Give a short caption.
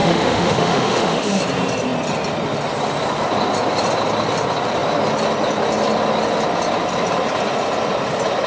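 A 1995 Mack CH612 dump truck's Mack EM7 diesel engine running as the truck drives slowly, with a steady low engine note.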